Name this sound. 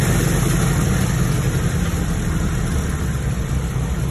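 airplane engine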